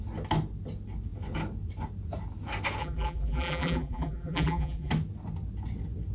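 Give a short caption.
Scattered small plastic clicks and knocks, about half a dozen, as a PCIe power cable's connector is handled and pushed into the power socket of a Gigabyte GTX 1660 Super graphics card.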